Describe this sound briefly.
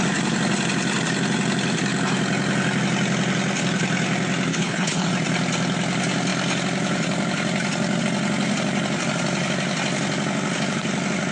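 1950 Ferguson TO-20 tractor's four-cylinder gasoline engine running steadily as it pulls a spring-tine cultivator through the sod with the tines lowered.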